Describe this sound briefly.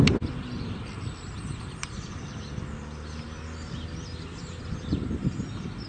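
Small birds chirping over a low wind rumble.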